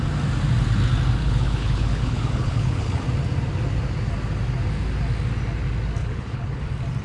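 A motor vehicle's engine running steadily at idle: a constant low rumble.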